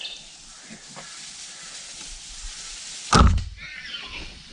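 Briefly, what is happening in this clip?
A bow shot at a feral pig.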